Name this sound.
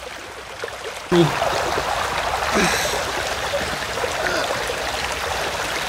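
river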